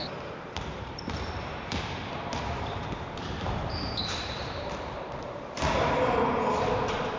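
Basketball being dribbled and bounced on a hardwood-style gym court during a pickup game, with scattered short thuds and brief high sneaker squeaks. Players' voices call out about five and a half seconds in.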